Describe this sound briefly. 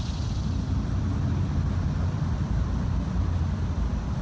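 Outdoor ambience.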